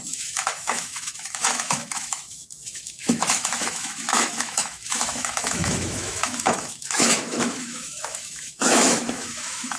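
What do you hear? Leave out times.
Dry sand-cement chunks crushed and crumbled by hand in a plastic tub: repeated bursts of gritty crunching and crackling as pieces break and powder and grit trickle down.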